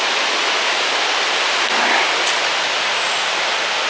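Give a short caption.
Steady, even hiss of forest ambience.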